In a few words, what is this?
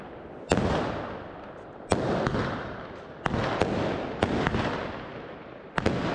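fireworks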